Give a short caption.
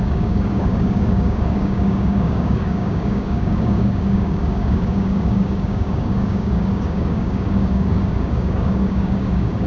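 Inside the cab of an NS ICM (Koploper) electric intercity train running along the line: a steady rumble and drive hum with creaking from the cab.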